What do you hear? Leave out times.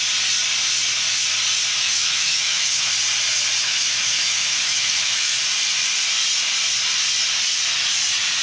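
Compressed-air spray gun hissing steadily and without a break as it sprays chrome-effect coating.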